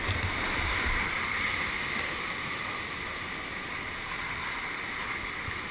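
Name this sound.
river water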